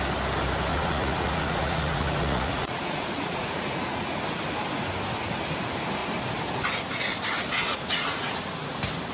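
A steady hiss, with a low hum that stops about three seconds in; about seven to nine seconds in, a few short rustling bursts come from a banana leaf being drawn over a small fire to soften it.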